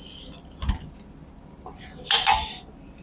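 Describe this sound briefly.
Hands tearing apart curried chicken on a metal plate.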